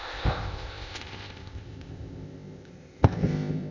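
Aerial firework shells bursting: one bang about half a second in and a louder one a little after three seconds, each followed by a rolling echo, with a few faint pops between.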